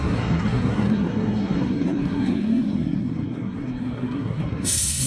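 A steady mechanical rumble, like a small motor running, then a sudden loud hiss of spray about five seconds in.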